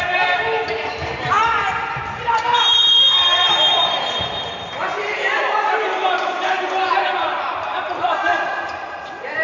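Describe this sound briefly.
Futsal ball being kicked and bouncing on a sports-hall floor, with players' and coaches' shouts echoing in the hall.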